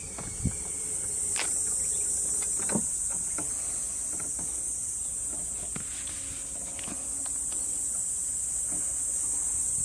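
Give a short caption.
Steady high-pitched drone of insects calling in summer heat, swelling and easing slowly. A few scattered knocks sound over it.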